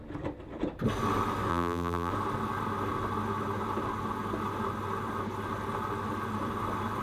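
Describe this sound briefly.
Hoover Dynamic Next front-loading washing machine mid-wash: the drum tumbling the wet load with sloshing and clatter.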